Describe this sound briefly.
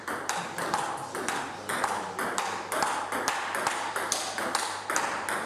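Table tennis rallies: the ball clicking off the paddles and bouncing on the table in quick succession, over indistinct talking in the hall.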